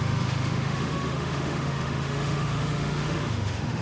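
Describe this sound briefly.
A road vehicle's engine running steadily with a low hum under traffic and road noise while riding along a street.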